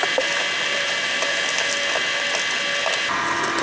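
Light plastic clicks and handling noises as a network cable is pushed up into a ceiling junction box and a turret security camera is seated on its mounting plate, over a faint steady tone that shifts pitch about three seconds in.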